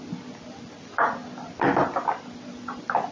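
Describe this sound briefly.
A spoon knocking and scraping against a bowl in scattered clicks and taps as slime of white glue and liquid laundry detergent is stirred.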